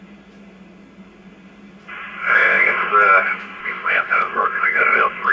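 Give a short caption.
A two-way radio's speaker.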